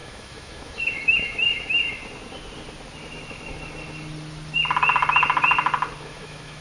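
A woodpecker drumming on a dead tree limb: one fast, even roll about a second long, starting about four and a half seconds in. Near the start a bird gives a short series of four quick falling call notes, and fainter notes follow.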